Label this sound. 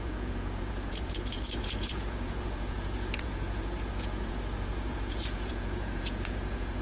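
plastic containers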